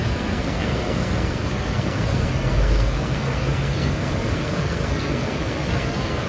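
Steady rushing of a mountain stream, with wind rumbling on the microphone and a few faint high chirps.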